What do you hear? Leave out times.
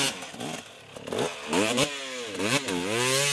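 Dirt bike engines revving hard as they climb steep hills under load. The pitch rises and falls as the throttle is worked, and the sound is broken by several short drops where it falls away.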